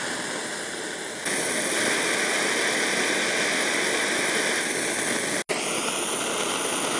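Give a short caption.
A hand-held gas torch burning with a steady hiss as it heats a small steel part for oil blackening.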